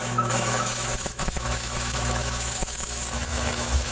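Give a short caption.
Stick-welding (arc) rod crackling and sputtering in a continuous arc as it is pushed into molten steel to burn a hole through the plate, over a steady low hum.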